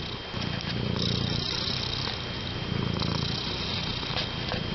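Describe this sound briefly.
Domestic cat purring steadily.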